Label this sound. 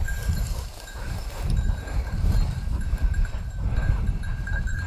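wind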